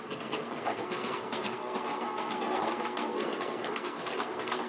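Large-scale electric model train running on its track: a steady faint motor hum with light, irregular clicking of the wheels on the rails.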